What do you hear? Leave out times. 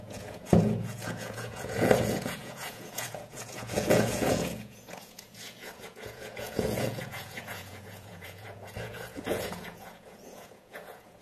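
Manual toothbrush scrubbing teeth: rapid back-and-forth bristle strokes.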